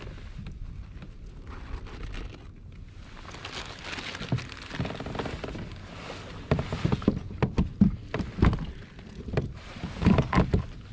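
Gear being handled aboard a small boat: scattered knocks and clatters, thickest in the second half, over a steady low rumble of wind on the microphone.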